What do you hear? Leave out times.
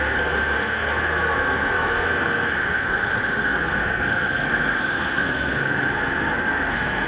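Go-kart running at racing pace, with a steady high-pitched whine that hardly changes in pitch.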